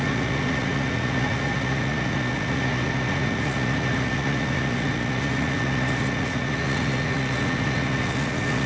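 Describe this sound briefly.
Fire engine running its water pump to supply the hoses.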